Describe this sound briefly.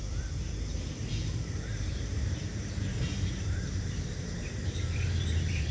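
Outdoor dawn-chorus ambience: birds chirping.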